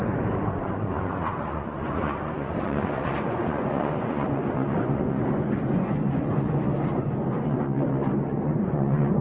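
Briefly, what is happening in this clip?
Red Arrows BAE Hawk T1 jets flying in formation: a loud, steady rush of jet engine noise.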